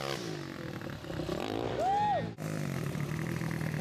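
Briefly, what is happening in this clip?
Motocross bike's engine revving up and falling back in rising-and-falling sweeps, broken by two abrupt cuts.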